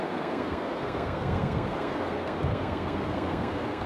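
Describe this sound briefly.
Steady rush of a fast-flowing river.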